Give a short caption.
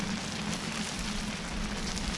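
Creamy pasta sauce bubbling and sizzling in a pan over an open wood fire, a steady hiss with scattered crackles.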